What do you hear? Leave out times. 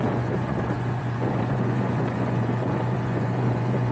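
Motorboat engine running steadily under way, a constant low drone with the rush of water and wind around the boat. Faint voices come through now and then.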